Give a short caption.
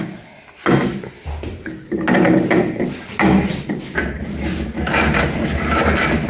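A hand-cranked metal meat grinder being handled and put together on a wooden table: irregular clatter of metal parts, sharp knocks and clicks, and scraping, with short pauses between bursts of handling.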